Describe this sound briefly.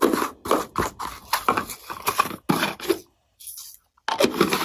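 Close-up handling of small plastic glitter containers: crinkling and crackling in short bursts as glitter is shaken out, with several sharp clicks of lids and quiet gaps between.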